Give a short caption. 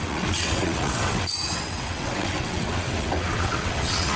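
Coal hoppers and gondolas of a long freight train rolling past close by: a steady heavy rumble of steel wheels on rail, with short high-pitched wheel squeals coming and going.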